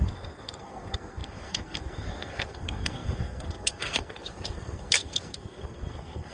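Scattered sharp clicks and clinks of small hardware being handled, over a low wind rumble on the microphone.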